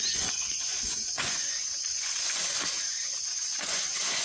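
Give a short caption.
A steady, high-pitched drone of insects.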